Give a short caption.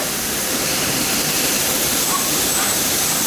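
Steady hiss of the vacuum suction system on a robotic pick-and-place gripper handling carbon-fibre textile, running the whole time. Faint voices rise over it now and then.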